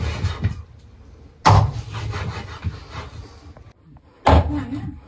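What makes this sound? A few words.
wood impact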